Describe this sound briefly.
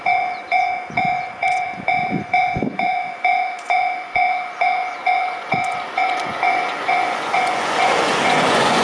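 A JR Kyushu 813 series + 811 series electric train of seven cars passing at speed.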